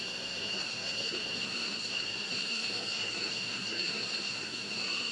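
Steady high-pitched whine and hiss of a running jet turbine, two high tones held level throughout.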